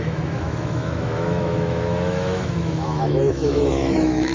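Speedway sidecar outfits' engines running flat out around the dirt track. One outfit passes close by near the end, growing louder, with its pitch falling as it goes past.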